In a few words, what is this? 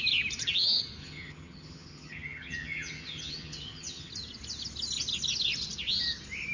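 bird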